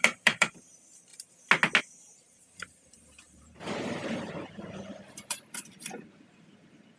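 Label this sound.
wooden boards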